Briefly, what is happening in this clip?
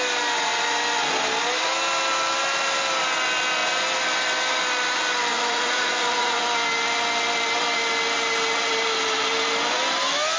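Oregon CS1500 electric chainsaw cutting down into a log on a homemade overhead chainsaw mill, its motor whine dipping in pitch as it labours in the cut and rising when the load eases.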